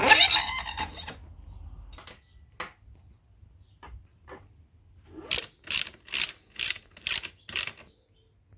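Socket ratchet wrench clicking in six quick, evenly spaced strokes about two a second, then once more, as a bolt on a dirt bike's rear suspension is worked. A short louder clatter comes at the very start.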